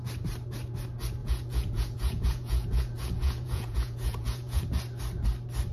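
A large paintbrush scrubbing rapidly back and forth across a stretched canvas, about five strokes a second, working a thin wet pink glaze into the painting. A steady low hum runs underneath.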